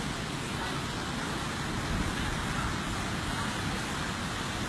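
Steady roar of a fast, turbulent brown floodwater torrent rushing past.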